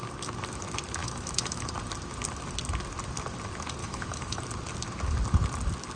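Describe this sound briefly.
Rain falling steadily.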